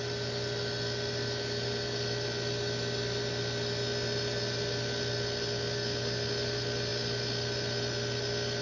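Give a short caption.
Electrolux 7500 BTU window air conditioner, built by Sanyo in 1997, running with a steady mechanical hum and a rush of fan air.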